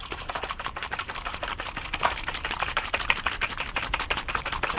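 Small jar of Micro-Mark rust wash being shaken: a fast, even run of sharp rattling clicks.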